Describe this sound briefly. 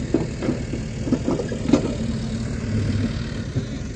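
An engine running steadily with a low hum, with a few short knocks scattered through.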